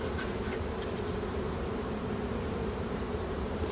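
A mass of Russian hybrid honeybees buzzing in a faint, steady hum as a package colony is shaken into its new hive.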